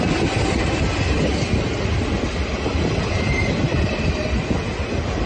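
Container freight train rolling past at close range: a steady rumble of steel wagon wheels on the rails with quick rhythmic clicking, and a brief faint wheel squeal about three and a half seconds in.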